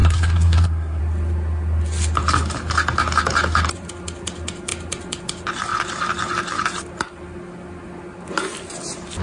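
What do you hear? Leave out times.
Wooden stir stick scraping around the inside of a plastic cup while resin is mixed. It comes in four spells of quick, rhythmic strokes with short pauses between, and a light click or two.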